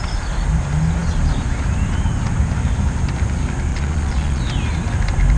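1:76 scale model train, a Class 25 diesel hauling vans, running along garden track: a steady low rumble with the wheels ticking rhythmically over the rail joints.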